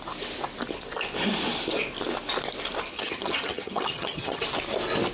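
A mouthful of medium-rare beef sirloin steak being chewed, with irregular small mouth clicks and smacks.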